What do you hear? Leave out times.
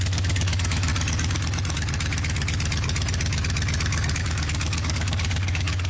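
1979 Harley-Davidson FXS Low Rider's Shovelhead V-twin engine idling steadily, with a low, pulsing exhaust note.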